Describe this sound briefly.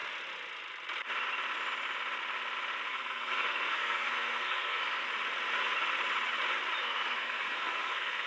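Small electric motor of a miniature homemade juice machine running steadily with a high whine while it pumps juice out of its spout. The sound breaks off for an instant a few times.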